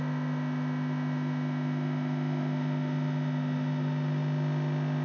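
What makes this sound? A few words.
mains hum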